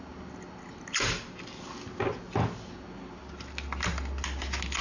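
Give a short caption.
Plastic pry tool clicking and scraping under a Xiaomi Pocophone F1's battery as it is prised up off its adhesive, with a few louder, short tearing scrapes.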